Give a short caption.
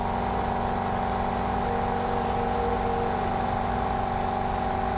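Chevrolet Corvette C5 Z06's 5.7-litre LS6 V8 heard from inside the cabin, pulling up a mountain road.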